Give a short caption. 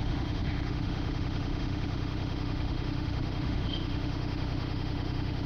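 Mini excavator's diesel engine idling steadily.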